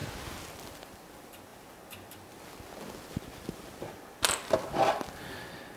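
The Tamiya Bruiser's hard plastic body being handled and turned over on a workbench mat. A few faint clicks come first, then a cluster of louder knocks and rubbing about four and a half seconds in, as the body is set down.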